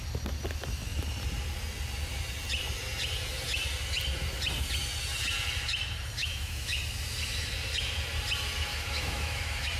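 A bird repeating a short, falling chirp about twice a second, starting about three seconds in, over a steady low rumble of outdoor noise. A few sharp clicks in the first second.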